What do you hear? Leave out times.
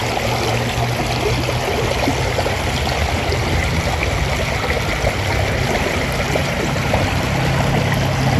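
Shallow creek water running over rocks.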